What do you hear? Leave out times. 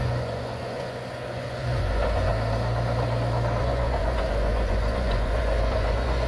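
Diesel engine of heavy earthmoving machinery running steadily under load, its note dipping briefly a few times.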